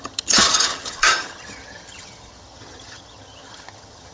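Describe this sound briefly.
Fencing pliers working woven wire fencing loose from a wooden post: scattered, irregular sharp metallic clicks and snaps, a few of them much louder than the rest.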